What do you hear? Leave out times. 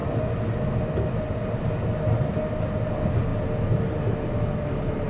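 Interior running sound of a Kintetsu 9820 series electric train: wheels rumbling on the rails under a steady motor whine that slowly drops in pitch.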